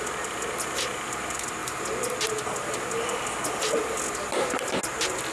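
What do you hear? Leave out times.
Sparse crackling and ticking of a hot cast-iron paniyaram pan over a wood fire.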